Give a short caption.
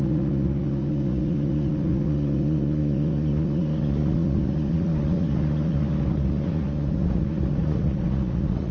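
Lamborghini Diablo SE30's V12 engine running at a steady pitch while the car drives, heard close up from the engine cover with road and wind noise.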